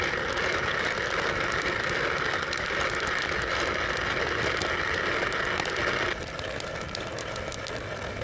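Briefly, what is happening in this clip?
Kalita wooden-box hand coffee mill being cranked, its burrs crunching roasted coffee beans in a dense, crackling rattle.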